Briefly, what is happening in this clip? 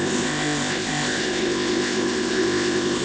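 Multi-tool pole chainsaw cutting overhead branches.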